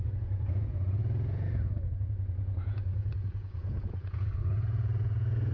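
Honda motorcycle engine running at low revs under light throttle while the bike is worked around on rough ground, the revs dipping and picking up a couple of times, with a few clicks and knocks from the bike.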